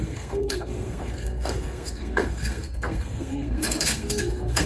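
Horizontal window blind slats clicking and rattling irregularly as a kitten climbs them, with a louder flurry of clacks about three and a half seconds in.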